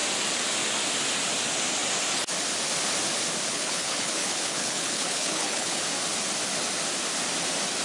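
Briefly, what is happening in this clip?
Kawasan Falls' waterfall pouring into its pool: a steady, even rush of falling water.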